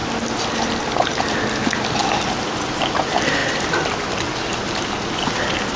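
A miniature pinscher licking yogurt from a plastic cup: faint, irregular licking and small clicks.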